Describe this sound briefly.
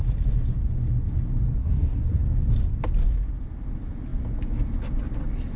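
A car driving along, with a steady low rumble of engine and road noise.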